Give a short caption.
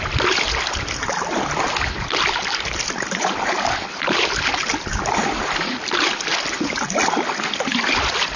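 Kayak paddling.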